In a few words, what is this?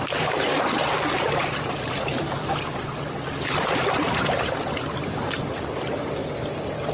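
waves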